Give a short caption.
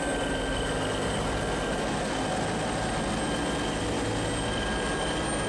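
Loud, steady cabin noise of a Bell CH-146 Griffon helicopter running: a low rotor and engine rumble under a high turbine whine held on a few steady pitches.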